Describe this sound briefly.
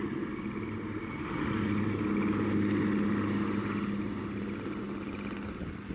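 Two RAF Puma twin-turbine helicopters running together: a steady turbine whine over the fast, continuous chop of their rotors.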